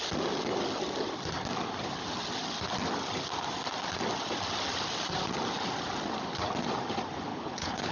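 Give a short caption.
Harbour fireworks display: repeated sharp bangs of bursting shells mixed with crackling.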